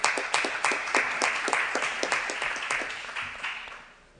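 Audience applauding with many separate claps, dying away about four seconds in.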